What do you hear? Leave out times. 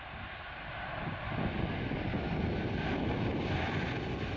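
Jet engines of an Airbus A340-300 landing and rolling out along the runway.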